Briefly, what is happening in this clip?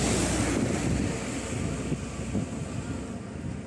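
Pickup truck engine running, with wind buffeting the microphone.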